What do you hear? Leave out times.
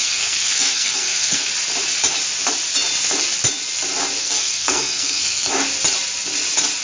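Chopped onion, curry leaves and green chilli sizzling in hot oil in a kadai, stirred with a metal spatula that scrapes and taps against the pan.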